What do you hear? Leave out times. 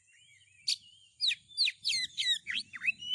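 Oriental magpie-robin (kacer) singing.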